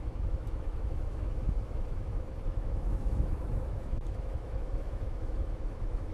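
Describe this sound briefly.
Wind buffeting the microphone of a moving motorcycle, with the engine's steady hum underneath.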